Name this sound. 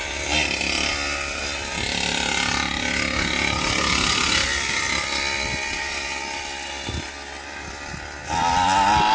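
RC car engine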